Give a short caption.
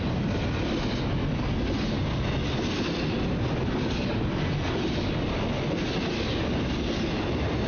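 Double-stack intermodal freight cars rolling past at track speed: a loud, steady rush of steel wheels on rail, with an even, repeating clickety-clack as the wheelsets pass.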